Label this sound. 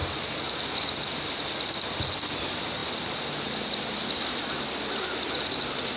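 cricket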